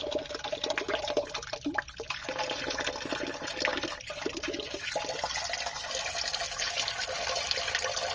agua grifo
just a water flowing out the faucet
faucet, water, fill